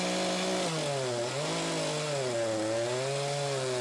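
Echo CS-590 chainsaw, fitted with a CS-620 carburettor and ignition coil, running at full throttle and cutting into a log. Its pitch drops about a second in as the chain bites, then rises and sags again under load. The carburettor is still on its stock settings, and the owner judges it a little rich and in need of leaning out.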